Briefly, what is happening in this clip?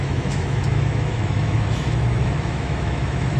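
Heavy mining equipment's diesel engine running steadily at close range, a continuous deep drone. A few brief hissing rushes rise over it.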